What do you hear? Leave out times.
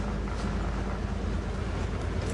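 Inside a moving bus: the engine running under steady road noise, with loose fittings rattling.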